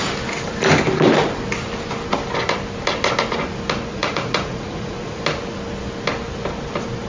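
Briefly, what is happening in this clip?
Light clicks and taps of hands handling a small DC fan motor and a soldering iron while a wire is soldered to the motor's terminal.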